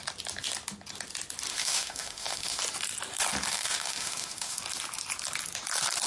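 Foil booster-pack wrapper crinkling and tearing as a Pokémon card pack is torn open, in irregular crackly bursts with the loudest about 6 s in.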